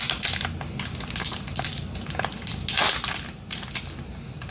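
Foil wrapper of a Pokémon card booster pack crinkling and crackling in the hands as the cards are pulled out of it. One louder crackle comes about three seconds in.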